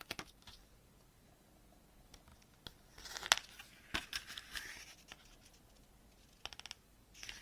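Pages of a CD booklet being turned by hand: short paper rustles and slides with light clicks of fingers on the paper. The loudest page turn comes about three and a half seconds in.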